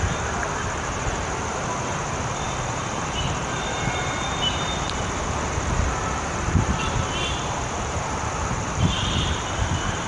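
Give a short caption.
Crickets calling in a steady, high-pitched shrill, with a few short, faint chirps over it.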